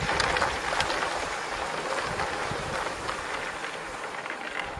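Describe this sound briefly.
Tall reeds brushing and scraping along a wooden canoe's hull as it pushes through a reed bed.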